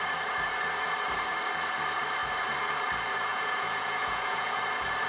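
Benchtop drill press motor running steadily while a small twist bit drills a set-screw hole into the side of a wooden shotgun stock.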